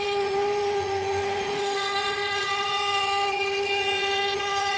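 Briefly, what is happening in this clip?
1530 CNC wood router's spindle running with a steady high whine while its bit engraves letters into a wood board, with the hiss of the cut beneath it.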